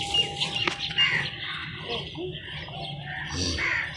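Hand milking a cow: soft squirts of milk streaming from the teats into a steel bucket, with small birds chirping.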